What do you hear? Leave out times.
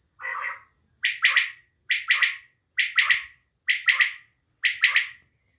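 Female common quail (batair) calling in short repeated notes.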